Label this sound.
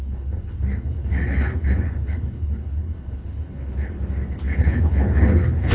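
cable car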